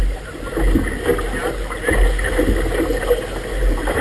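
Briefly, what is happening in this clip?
Wind buffeting the camera microphone in uneven gusts, with water lapping and slapping against an inflatable boat's tube.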